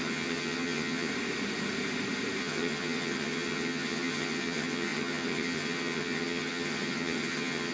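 Fume extractor fan running steadily with a rushing airflow noise, and a single light click near the end.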